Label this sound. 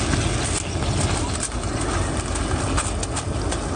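sizzling pan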